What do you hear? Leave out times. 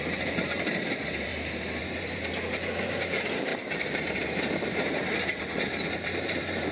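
Crawler bulldozer working, its diesel engine running under load with the pitch slowly rising and falling, over a continuous metallic clatter from the steel tracks.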